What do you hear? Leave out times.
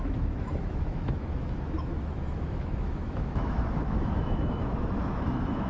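City street traffic: vehicles running past and a low steady engine hum.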